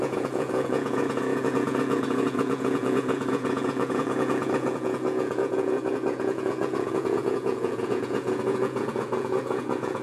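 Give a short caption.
1995 Johnson 50 HP two-stroke outboard motor idling steadily.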